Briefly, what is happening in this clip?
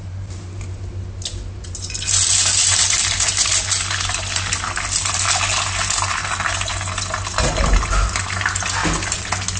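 An egg frying in hot cooking oil in a frying pan.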